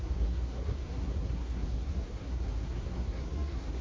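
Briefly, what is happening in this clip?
Flash-flood special effect: a torrent of water pouring and crashing down close by in a loud, steady rush, with a deep rumble underneath.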